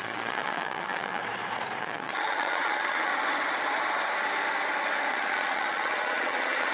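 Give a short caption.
A passenger express train moving along the platform with steady rail and running noise.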